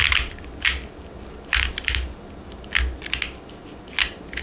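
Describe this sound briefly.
Mechanical keyboard typing on a KBDFans Tofu 65 2.0 with Alpaca v2 linear switches, a bowl-mounted FR4 plate and GMK keycaps, a build the owner finds quite muted.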